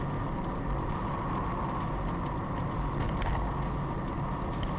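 Loud, steady rumble and road noise of a car driving, picked up by a dash camera. Near the end a brief steady tone sounds for about a second.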